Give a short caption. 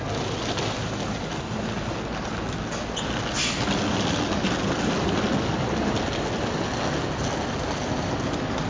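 Nissan Diesel Space Runner UA city bus with its diesel engine idling at the stop.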